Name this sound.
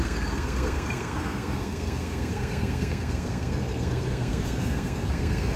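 crossing alarm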